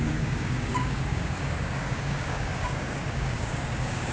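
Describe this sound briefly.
City street traffic: a steady hum of cars passing.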